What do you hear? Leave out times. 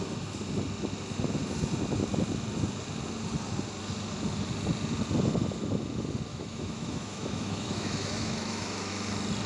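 Semi-automatic hydraulic double-die paper plate machine running with a steady hum, with a few sharp knocks and clatter of its dies and paper sheets during pressing.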